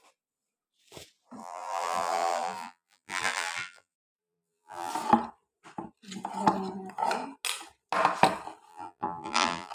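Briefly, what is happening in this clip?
Fish steaks in plastic wrap being handled in a stainless steel basin.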